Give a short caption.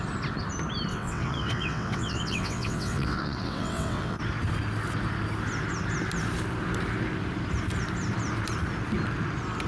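Outdoor ambience: a steady background rumble with small birds chirping in quick runs of short notes, and a few sharp isolated clicks or taps.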